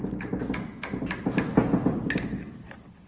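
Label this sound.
hand tools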